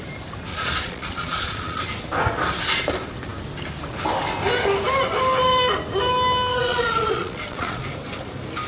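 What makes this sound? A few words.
rooster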